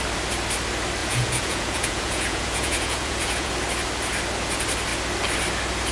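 Pen writing on paper: a run of short, faint scratching strokes as words are written, over a steady low hum.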